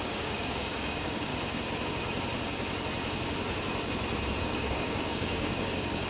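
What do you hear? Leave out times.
Engine-driven portable band sawmill running steadily.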